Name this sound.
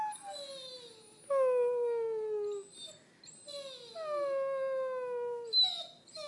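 dog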